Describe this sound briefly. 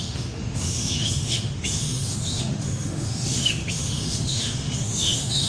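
Young macaque squealing over and over.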